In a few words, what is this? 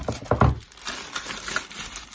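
wrapping paper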